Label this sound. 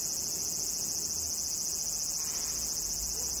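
cicada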